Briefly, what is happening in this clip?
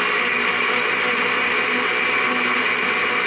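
Nutribullet blender motor running steadily at full speed, blending aloe vera gel with water: a constant whirring hum with a hiss on top.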